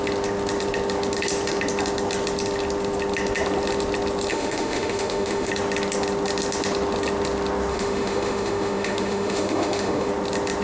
Via Cavallotti, Pavia, Italy - The Silent City I - rain, generator, steps
a very silent Sunday downtown. ligth rain from a gutter mixed with a closeby electric generator, hypnotic sound, few steps in the grey ambience.